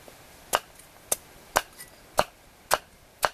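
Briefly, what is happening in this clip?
Cleaver chopping sweet potato on a wooden chopping block.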